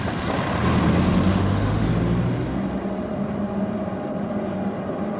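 A car engine running, then, about three seconds in, the steady hum of a red ÖBB electric locomotive.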